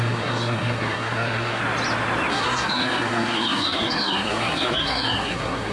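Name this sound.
diesel locomotive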